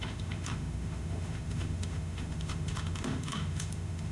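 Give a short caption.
A small Phillips screwdriver backs out the metal hinge screws of a Samsung Chromebook XE525QBB. It makes irregular sharp clicks and taps as the bit and screws knock against the hinges and case, over a faint steady hum.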